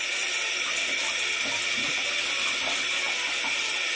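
Kitchen tap running steadily into a stainless steel sink, the stream splashing over a raw corned beef silverside as it is rinsed by hand.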